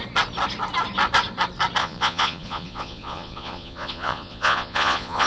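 Bird calls: a rapid run of short, harsh calls, several a second, easing off in the middle and picking up again near the end.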